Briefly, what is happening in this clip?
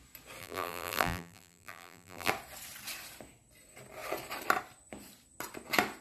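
A cake tin knocking and clattering as a baked sponge cake is turned out of it: a string of scattered knocks and rattles at uneven intervals, with some rubbing between them.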